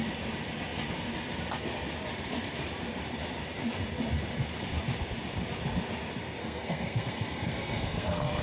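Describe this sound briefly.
Express passenger train rolling along the tracks, heard from aboard: a steady rumble with irregular wheel knocks over the rail joints.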